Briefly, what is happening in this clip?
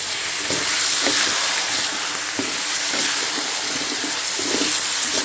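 Chicken pieces in soy and oyster sauce sizzling in hot oil in a wok, stirred with a spatula that scrapes and clicks against the pan.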